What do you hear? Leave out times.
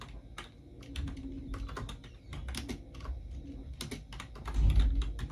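Typing on a computer keyboard: irregular runs of key clicks with short pauses between them.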